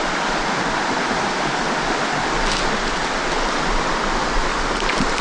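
Shallow rocky trout stream running steadily over a riffle, with a few faint ticks about midway and near the end.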